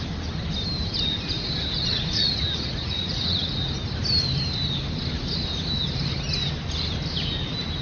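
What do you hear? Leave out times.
Many small birds chirping at once, a steady chorus of quick, overlapping high calls.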